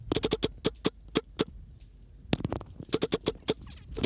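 Airsoft rifle shots in several short rapid strings of sharp cracks, about ten a second, with single shots between.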